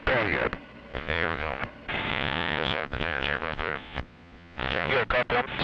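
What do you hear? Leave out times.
Speech over an altitude-chamber intercom, thin and crackly and hard to make out, broken by frequent clicks.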